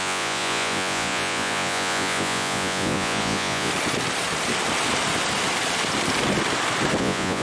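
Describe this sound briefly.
Rough surf and wind buffeting the microphone, a steady rushing noise, with the motors of small outrigger fishing boats running beneath it.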